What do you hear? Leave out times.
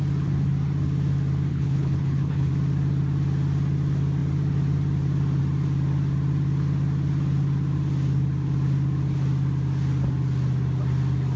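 Motorboat engine running steadily at towing speed, a constant low drone that holds the same pitch and level throughout.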